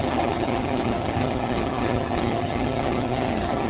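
Drill press motor running steadily as a 9/64-inch twist drill is fed down to open up an already drilled 1/8-inch pilot hole, one step in drilling up to 5/32 inch.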